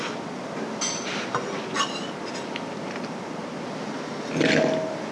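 Kitchen knife trimming okra on a wooden cutting board: a few light taps and scrapes. About four and a half seconds in, a louder clatter as cut okra is tipped into a glass bowl, then a sharp tap near the end.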